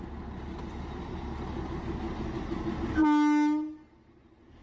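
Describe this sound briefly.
Narrow-gauge diesel locomotive running as the train pulls out, growing louder as it comes level.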